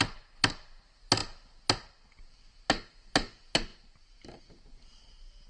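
Claw hammer striking 3-inch lag screws through a galvanized steel chimney support bracket into wooden roof boards: seven sharp blows, stopping about three and a half seconds in.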